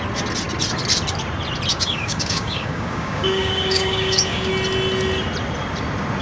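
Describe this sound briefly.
Budgerigars chirping in short, high, scattered calls over steady traffic noise.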